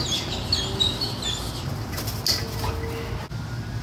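Small birds chirping for the first second or so, with a single sharp click about two and a half seconds in as the loudest sound.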